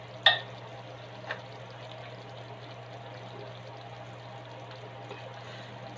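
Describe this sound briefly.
Pork stew simmering and bubbling in a pan, over a steady low hum. Utensil clinks against the pan come now and then.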